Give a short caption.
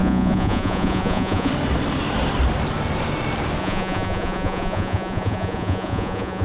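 Sea-Doo personal watercraft engine idling as it moves slowly off from the dock, with water and wind noise.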